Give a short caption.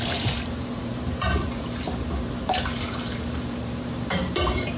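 Strained chicken broth being portioned into plastic containers: liquid dripping and splashing, with several sharp clicks of a utensil against the containers.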